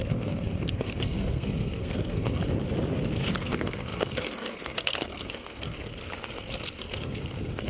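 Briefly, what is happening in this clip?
Wind rumbling on the camera microphone, with scattered footsteps on a rocky trail.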